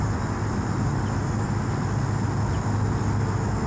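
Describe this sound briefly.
Steady high chorus of singing insects, two unbroken thin tones, over a low steady hum and a wash of background noise.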